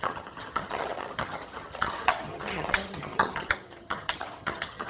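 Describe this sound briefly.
Table tennis balls clicking off paddles and the table in a multiball drill: a rapid, steady stream of sharp plastic ball impacts, a ball fed and hit back over and over.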